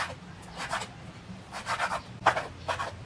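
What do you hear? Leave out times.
Knife slicing orange peel into thin strips on a bamboo cutting board.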